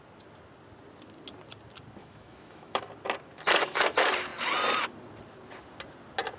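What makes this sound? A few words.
cordless drill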